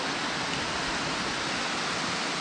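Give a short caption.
Steady rush of a waterfall.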